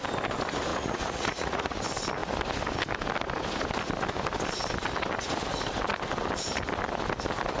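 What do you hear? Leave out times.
A Class 37 and a Class 26 diesel locomotive working hard together at the head of a train, heard from a coach window: steady engine thrash mixed with the wheels clicking over rail joints.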